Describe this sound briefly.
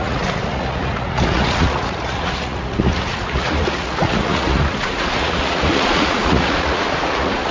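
Kayak running a river riffle: rushing, splashing water around the hull, with wind buffeting the microphone.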